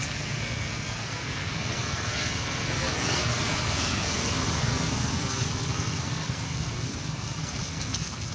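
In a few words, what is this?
ambient noise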